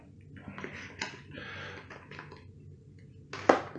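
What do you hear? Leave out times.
Cooked king crab leg being cut with kitchen scissors and broken apart by hand: irregular snips, cracks and crunches of shell.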